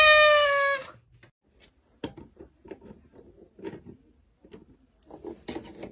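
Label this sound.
child voice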